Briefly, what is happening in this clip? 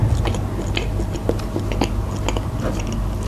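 Close-miked mouth sounds of chewing a cream-filled eclair: soft, scattered wet clicks.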